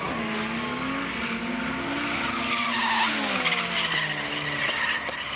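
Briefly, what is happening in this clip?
Drift cars sliding through a corner.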